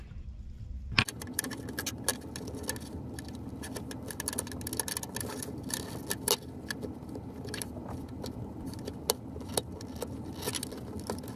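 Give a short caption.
Metal belt buckle clinking and leather being handled on a workbench.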